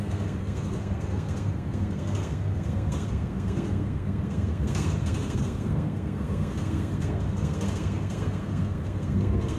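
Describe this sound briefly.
Electric commuter train running along the line, heard from inside the carriage: a steady low rumble with occasional sharp clicks from the wheels and track.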